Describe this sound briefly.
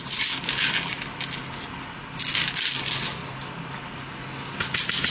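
Hard plastic wobblers and their treble hooks clicking and clattering against each other as they are picked up and handled, in several irregular bunches of sharp clicks, over a faint steady hum.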